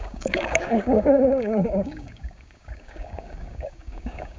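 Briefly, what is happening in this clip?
Muffled underwater sound picked up by an action camera held under the lake surface: rushing water and bubbling over a low rumble.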